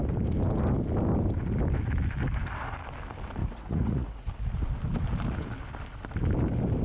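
Wind buffeting a helmet or chest-mounted action camera's microphone while a mountain bike is ridden down a trail, with a steady clatter of clicks and rattles from the bike over rough ground. The rush eases for a few seconds around the middle, then picks up again.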